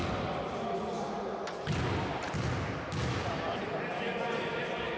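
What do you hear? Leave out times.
A basketball bouncing on a hardwood gym floor during play, with players' voices echoing around the large hall.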